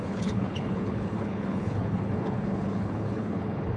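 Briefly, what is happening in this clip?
Steady low drone of the Red Funnel vehicle ferry Red Eagle's diesel engines as the ship moves slowly alongside its berth, with a few low tones held throughout.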